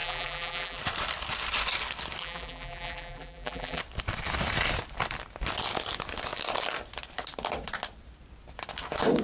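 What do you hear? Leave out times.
Foam-bead slime squished and kneaded by hand with soft crackles.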